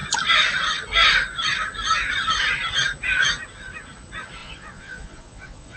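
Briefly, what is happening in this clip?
A flock of crows cawing faintly.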